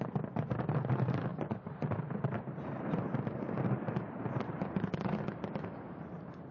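Aerial fireworks going off in quick succession: a dense run of bangs and crackles that thins out in the last second or two.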